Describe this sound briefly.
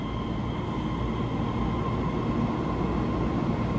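Taiwan Railway EMU3000 electric multiple unit pulling out along the platform.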